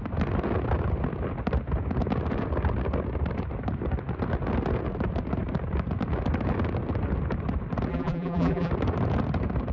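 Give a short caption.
Big fireworks display: aerial shells bursting in rapid, overlapping volleys, many sharp bangs over a continuous deep rumble of booms.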